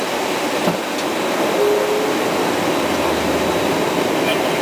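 Steady rushing noise inside the cockpit of a Dassault Falcon 2000LX twin-turbofan business jet on approach: airflow over the airframe mixed with the engines.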